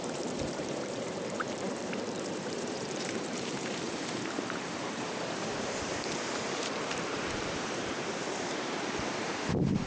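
Carbonated mineral spring water welling up through pebbles and trickling between stones in a shallow pool, a steady watery sound. Near the end, wind starts buffeting the microphone in loud low gusts.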